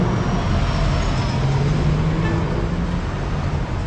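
A large coach bus going by close at hand, its engine a steady low drone over city street traffic.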